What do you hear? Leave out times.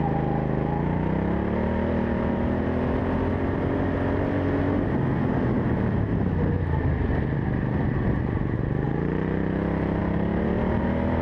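Racing ride-on lawn mower's engine heard on board at race pace.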